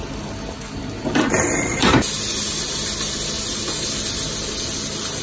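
Hot broth pouring from a saucepan into a bowl of noodles in a steady stream. It starts a little over one and a half seconds in, just after a sharp clink.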